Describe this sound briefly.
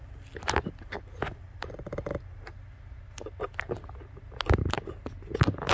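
Handling noise from a handheld camera being moved about: irregular clicks, taps and short rustles.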